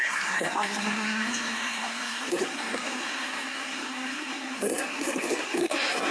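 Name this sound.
hand mixer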